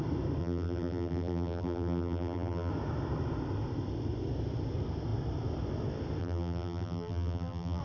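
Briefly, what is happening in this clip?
Steady, distant rumble of a Boeing 727-200's three Pratt & Whitney JT8D low-bypass turbofan engines as the jet climbs out after takeoff.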